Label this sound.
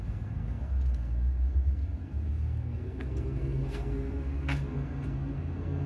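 vehicle engine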